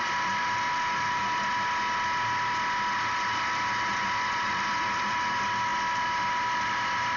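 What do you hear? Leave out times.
An 18.5 kW Tesla-type five-disc sand pump running steadily under test, with a continuous high whine, as its discharge jet pours into a steel drum.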